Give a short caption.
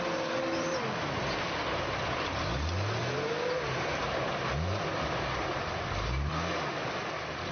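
Off-road 4x4 engine revving hard in bursts, its pitch rising and falling several times, over a constant loud rush of noise.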